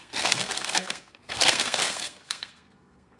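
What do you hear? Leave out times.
Paper and foil takeout wrapping crinkling as it is handled and opened, in two loud rustling bursts.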